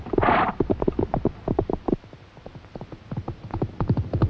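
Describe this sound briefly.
Horses' hooves galloping in a rapid clatter.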